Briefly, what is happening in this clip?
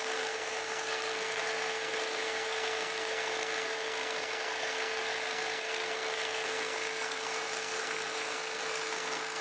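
Brand-new Case IH P85 four-cylinder diesel irrigation engine running steadily under load as it drives its irrigation well pump, with a strong steady tone.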